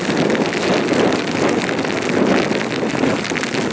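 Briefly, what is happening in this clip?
Wind buffeting the microphone in loud gusts, with rain pattering throughout.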